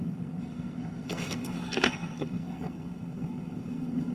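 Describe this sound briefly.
A steady low machine hum.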